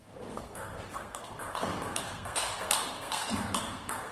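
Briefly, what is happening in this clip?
Table tennis rally.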